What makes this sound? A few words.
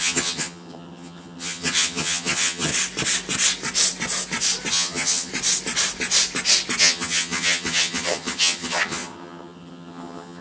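knife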